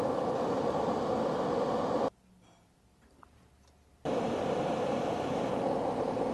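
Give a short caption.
Benchtop fume extractor fan running, a steady rush of air heard in two stretches that start and stop abruptly, with near silence before and between them.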